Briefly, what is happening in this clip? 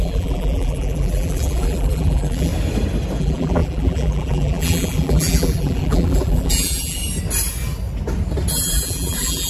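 Norfolk Southern freight train passing close by.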